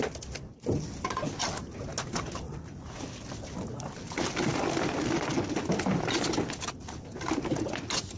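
A dove cooing repeatedly, with scattered sharp knocks and scrapes as bricks are set in mortar.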